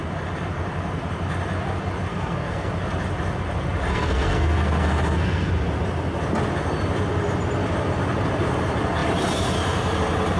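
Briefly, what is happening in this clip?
Plymouth switcher locomotive's engine running with a steady low hum as it pulls a caboose up and stands idling.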